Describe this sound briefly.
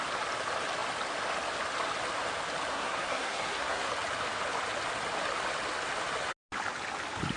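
Rain-swollen woodland creek rushing and splashing over small rock cascades: a steady rush of water.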